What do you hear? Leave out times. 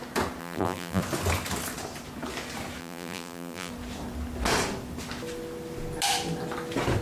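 Scattered clicks and knocks of a steel pot being lidded and set into a refrigerator.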